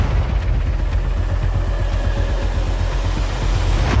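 A loud, steady low rumble with hiss over it, opened and closed by a sharp hit.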